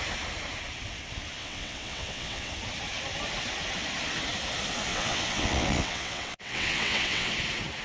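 Sea surf breaking and washing up a sandy beach, a steady rushing hiss, with wind buffeting the microphone in a low rumble about five and a half seconds in. The sound drops out for an instant soon after, then the rush carries on.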